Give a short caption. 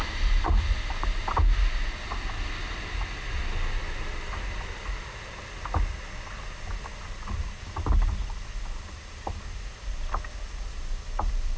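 Small waves slapping against a plastic sit-on-top kayak hull, making irregular light knocks and low thumps.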